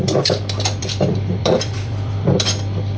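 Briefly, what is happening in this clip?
Metal garlic press crushing a garlic clove, with a table knife scraping and tapping the crushed garlic off the press into a plastic bowl: a run of short metallic clicks, knocks and scrapes.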